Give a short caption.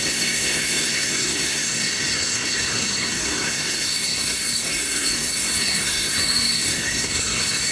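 Cars of a manifest freight train rolling past.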